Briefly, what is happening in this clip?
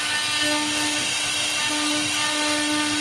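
CNC router spindle running steadily with a V-bit, carving a relief pattern into a wooden board. It makes a constant whine over the cutting noise, and the whine swells and eases in patches as the bit works along the pattern.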